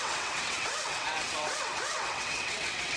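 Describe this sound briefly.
Rebuilt Ford 302 V8 running steadily and unmuffled on an engine stand.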